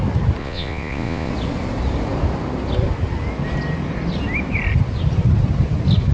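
Garden birds chirping: short high calls repeating about once a second, with a brief warbling phrase about two thirds of the way through, over a low rumble.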